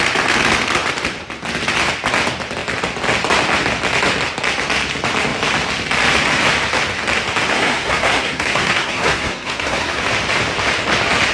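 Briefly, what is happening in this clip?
A long string of firecrackers going off on the ground: a rapid, near-continuous rattle of sharp bangs that keeps up for almost half a minute.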